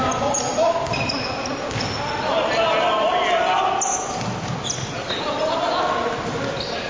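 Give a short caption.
Indoor basketball game on a hardwood court: the ball bouncing, sneakers squeaking, and players calling out, all echoing in a large sports hall.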